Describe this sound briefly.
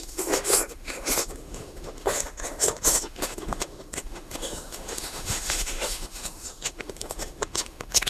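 Close-miked chewing and gnawing on a spicy cured duck leg, with irregular small crunches and clicks as the meat is torn from the bone.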